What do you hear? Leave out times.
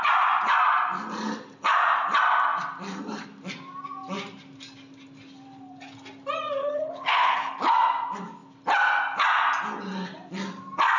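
A dog barking in bursts of several quick barks.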